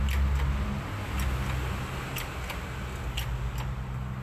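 Sharp light clicks, about one a second, over a low steady hum that fades in and out.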